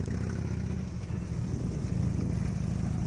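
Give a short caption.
Harley-Davidson Electra Glide police motorcycle's V-twin engine running at low speed through tight cone turns, the throttle rising and falling over and over. The engine eases off briefly a few times between turns.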